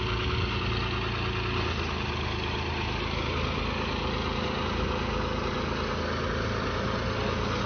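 Tractor diesel engine running steadily at a low, even speed.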